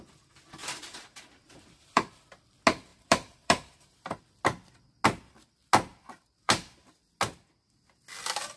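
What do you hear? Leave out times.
Irregular series of sharp blows of a hand tool striking wood.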